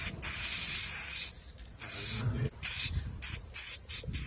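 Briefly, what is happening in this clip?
Aerosol spray paint can hissing in on-off bursts: a few longer sprays.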